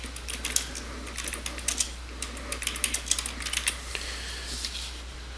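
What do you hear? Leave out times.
Typing on a computer keyboard.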